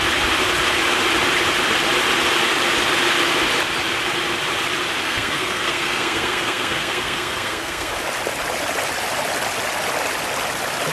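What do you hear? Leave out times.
Sea surf.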